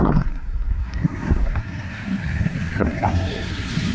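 Small cascade of water pouring over icy rocks, splashing and gurgling close to the microphone in a low, rumbling rush with scattered small knocks.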